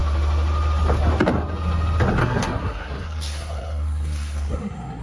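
Front-loader garbage truck running with a steady engine drone and a hydraulic whine as its Curotto-Can cart-tipping arm dumps a trash cart. Several metal clanks come about one to two and a half seconds in.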